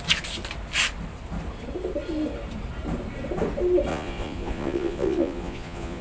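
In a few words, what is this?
pigeon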